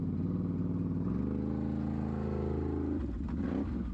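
Can-Am Renegade XMR 1000R's V-twin engine through an SLG Sniper Series slip-on exhaust, pulling hard under throttle. Its pitch climbs steadily for about two seconds, then drops abruptly about three seconds in with a brief clatter, and settles back to a steady run.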